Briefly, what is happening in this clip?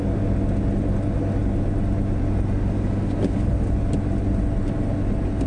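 Car engine and road noise heard from inside the cabin while driving.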